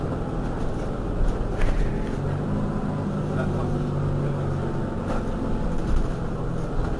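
Mercedes-Benz Citaro G C2 articulated city bus idling steadily while standing at a stop, with two sharp clicks.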